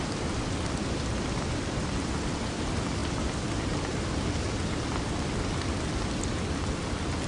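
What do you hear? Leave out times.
Steady rain: an even hiss with a low rumble under it, and now and then a faint high tick of a drop.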